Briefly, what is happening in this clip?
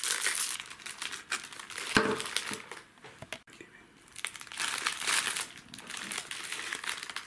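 Crinkly plastic snack wrapper being handled and torn open.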